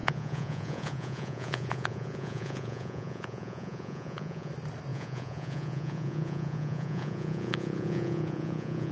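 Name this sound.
engine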